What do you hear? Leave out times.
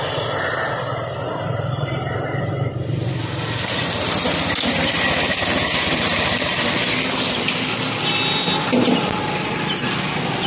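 Outdoor roadside traffic noise.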